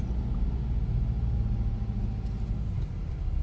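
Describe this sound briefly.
Steady low engine rumble and road noise heard from inside a moving vehicle.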